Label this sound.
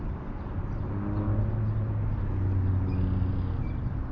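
engine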